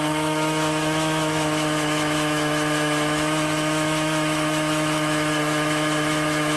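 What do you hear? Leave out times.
Gas-powered two-person earth auger's small engine running steadily at high speed as its spiral bit bores a post hole into the ground.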